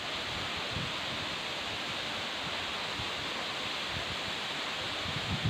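Waterfall crashing down close by: a loud, steady rush of falling water and spray. Low gusts of wind buffet the microphone, more strongly near the end.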